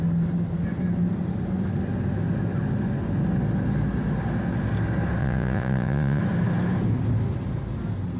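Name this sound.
bus engine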